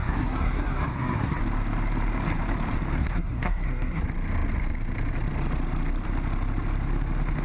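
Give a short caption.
Briggs & Stratton four-stroke kart engine running at racing pace, heard close up from a kart-mounted camera. The engine note rises and falls through the corners.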